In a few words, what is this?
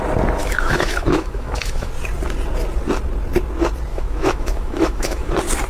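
ice chewing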